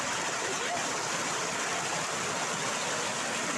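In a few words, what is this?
floodwater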